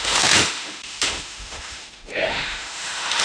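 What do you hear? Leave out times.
Wood knocking and cracking in scattered sharp hits.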